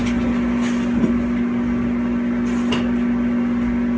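Microwave oven running through its heating cycle with a steady hum, and a few faint knocks.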